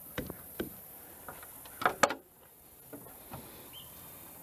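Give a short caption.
Several sharp wooden knocks as a timber knee brace is worked and tapped into place between a post and a beam.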